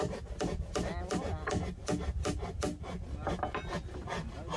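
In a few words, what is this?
hand saw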